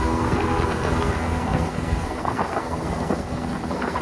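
Outboard motors driving an open river boat at speed, a steady running drone with wind buffeting the microphone.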